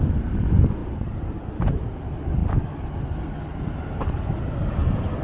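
Wind rumbling against the microphone, with footsteps on the trail about once a second.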